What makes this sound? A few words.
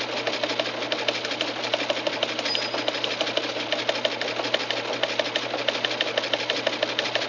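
mechanical clicking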